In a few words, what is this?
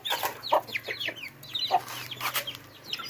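chicken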